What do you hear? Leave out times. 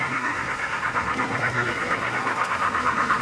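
Built-in steam sound of a DC HO-scale Thomas & Friends model locomotive.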